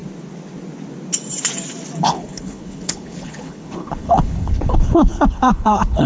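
A few sharp clicks over a quiet background, then, about four seconds in, strong wind buffeting the microphone with a low rumble, broken by several short voice-like sounds.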